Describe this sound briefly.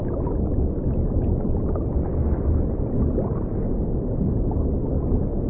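Muffled underwater ambience: a steady low rumble of moving water with scattered faint clicks.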